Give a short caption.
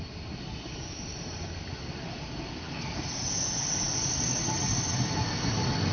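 A 1936 Liverpool double-deck electric tram rolling along the rails toward and past the listener, its running noise building steadily, with high-pitched wheel squeal on the curve at its loudest.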